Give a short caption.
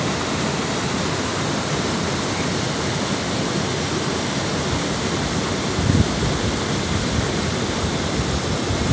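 Steady rushing of a small waterfall and stream pouring over rocks into a pool.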